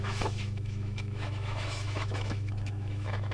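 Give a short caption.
Soft paper rustling and light handling taps as the pages of a large hardback book are turned.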